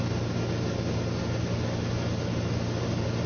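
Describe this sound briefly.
Steady, unchanging drone of a light high-wing plane's engine and propeller in level flight, heard from inside the cabin, with an even hiss over it.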